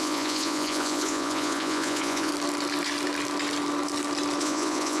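Eggs and sausages frying in a non-stick pan on an induction cooktop: an even sizzling hiss with scattered small pops, over a steady hum.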